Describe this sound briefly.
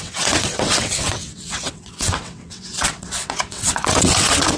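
Clear plastic packaging film being crinkled and torn off a new mini oven's baking tray and rack, with a paper manual being handled.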